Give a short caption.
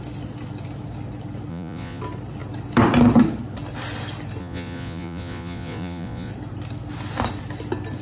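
A metal spoon clinking against a glass mixing bowl while flour is spooned into batter.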